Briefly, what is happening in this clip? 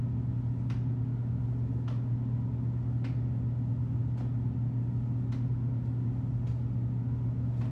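A steady low hum.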